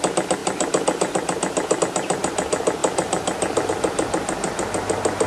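Small gamma-configuration Stirling engine running with a steady, rapid knock, about eight or nine a second. The knock is compression in the working gas, not metal parts banging onto each other.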